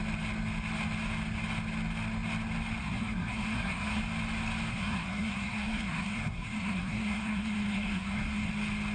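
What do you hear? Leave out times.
Kawasaki ZX-6R Ninja's inline-four engine running steadily at highway cruising speed, with heavy wind rush over the bike-mounted microphone.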